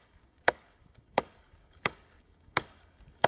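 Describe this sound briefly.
Small pack axe chopping into a dry, long-dead log.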